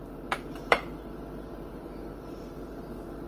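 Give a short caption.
Metal knife clinking against a glass baking dish while swirling cream cheese topping through brownie batter.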